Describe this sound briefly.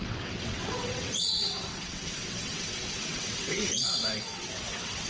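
A bird chirping.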